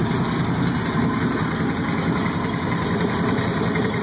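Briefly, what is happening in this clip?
Twin-turbocharged hot rod engine idling steadily.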